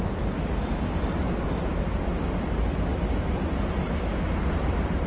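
JR Freight DD51 twin-engine diesel-hydraulic locomotive running steadily as it approaches, hauling container wagons: a low, even engine drone.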